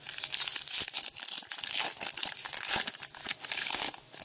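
Foil wrapper of a 2008 Upper Deck Timeline baseball card pack being torn open and crinkled, a dense run of irregular crackles.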